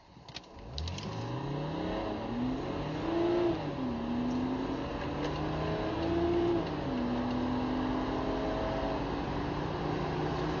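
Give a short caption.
BMW straight-six engine accelerating hard from a standstill.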